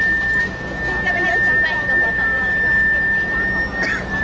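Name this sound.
whistle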